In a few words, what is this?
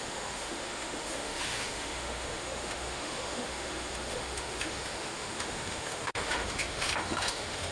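ambience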